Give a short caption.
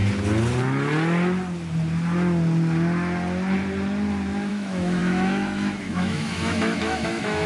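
Off-road 4x4 engines revving hard and held at high revs as the vehicles churn through deep mud.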